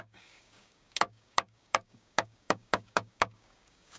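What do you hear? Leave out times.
Repeated sharp knocks of wood on wood as round wooden poles are tapped and set into place.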